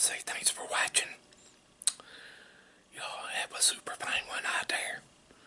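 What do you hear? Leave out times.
A man whispering in several short phrases, with brief pauses between them.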